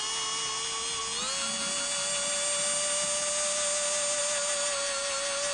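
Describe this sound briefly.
Cordless electric drill driving a screw through a metal brace into the wooden cat tree post.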